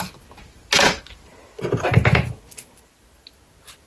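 Hands handling small paper pieces and craft supplies on a tabletop: a short sharp rustle about a second in, then a longer rustling and knocking around two seconds in.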